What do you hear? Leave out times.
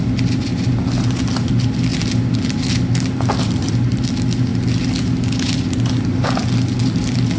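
Clear plastic packaging crinkling as small bags of diamond painting drills are handled and pulled from a plastic sleeve, with irregular crackles throughout. A faint steady low hum runs underneath.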